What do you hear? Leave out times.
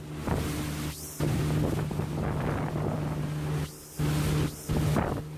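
Outboard motor running steadily at cruising speed as a small boat pushes through choppy water, with wind on the microphone and rushing water. The sound drops away briefly several times.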